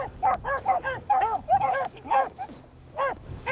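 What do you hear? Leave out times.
A pack of beagles baying in full cry while running a rabbit, many hound voices overlapping.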